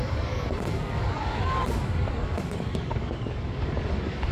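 Aerial fireworks display: shells bursting in a rapid, irregular run of sharp bangs and crackles over a steady low rumble.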